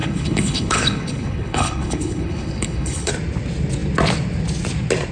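Pickleball rally: paddles hitting the hollow plastic ball with sharp pops, about one a second, the loudest about half a second in.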